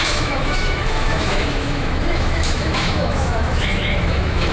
內湖區港富里, Taipei City - In the convenience store
In the convenience store
Binaural recordings
Taipei City, Taiwan, 19 March, 20:56